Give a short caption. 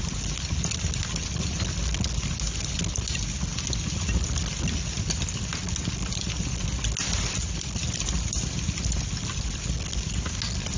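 Split logs burning in a fireplace, the wood crackling and snapping in irregular clicks over a low steady rumble.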